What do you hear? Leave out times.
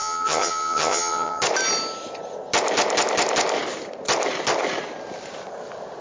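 Gunshots from a 9mm Glock 43X pistol fired at a target.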